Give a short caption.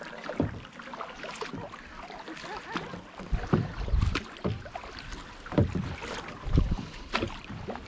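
Kayak paddle strokes.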